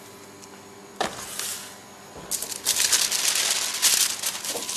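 A sheet of parchment paper rustling and crinkling as it is lifted and gathered up, starting about two and a half seconds in, after a single light knock.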